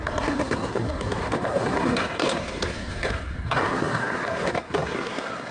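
Skateboard rolling, with a run of sharp clacks and knocks from the board, the loudest just before three and a half seconds in; the sound fades out at the end.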